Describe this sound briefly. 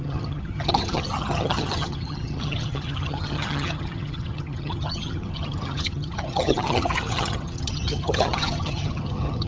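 River water trickling and splashing around a moving kayak, in irregular surges.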